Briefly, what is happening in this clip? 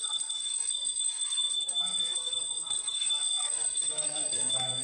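Small hand bell of the kind used in puja, rung without pause: a steady, high-pitched ringing over a man's faint chanting.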